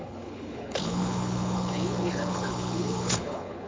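Electric balloon inflator running for about two seconds, filling a white 350 twisting balloon. It is a steady hum with a rush of air, starting and cutting off abruptly.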